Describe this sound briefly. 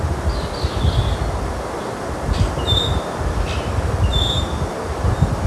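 A low, uneven rumble of wind on the microphone, with a few short, high bird chirps.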